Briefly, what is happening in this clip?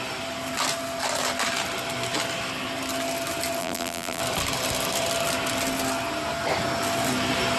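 Vacuum cleaner running with a steady whine that creeps slightly higher in pitch, picking up debris that clicks and rattles through it.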